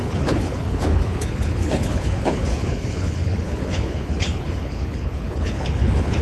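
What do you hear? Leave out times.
Autorack freight cars rolling past: a steady low rumble of steel wheels on rail, with irregular clicks and clanks from the wheels and couplers.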